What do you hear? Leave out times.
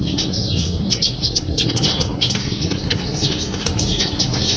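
A flock of small weaver birds chattering.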